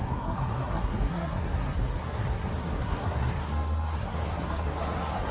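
A distant siren wailing, one slow rise in pitch and then a slow fall, over a steady low rumble of traffic.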